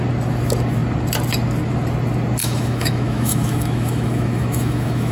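A wrench working a nut loose on the tractor's PTO housing: a few scattered light metallic clicks and taps, one sharper click near the middle, over a steady low hum.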